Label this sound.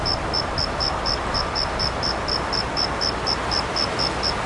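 cricket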